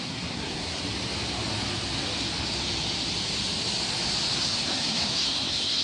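Traffic on a wet road: a steady hiss of car tyres through standing rainwater, swelling a little in the second half.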